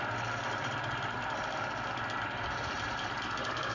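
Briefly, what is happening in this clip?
Panasonic NV-5120 video cartridge recorder running in playback: a steady mechanical whirr of its rotating head drum, capstan and rollers, with a low hum. This is the slight rotation noise the owner is trying to quiet by smoothing the rollers.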